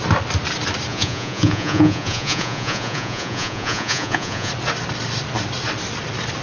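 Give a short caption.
Sheet of origami paper being folded and creased by hand: soft rustling with scattered sharp crackles of the paper.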